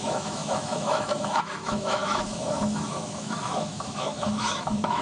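A spatula stirring and scraping spice powders and onion-tomato masala in a large, very hot metal uruli, in irregular strokes, with the masala sizzling as the dry spices fry in the oil.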